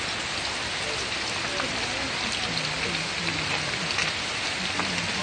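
Small fish frying in oil in a wok, a steady sizzle with scattered sharp pops and spits as the fish are turned.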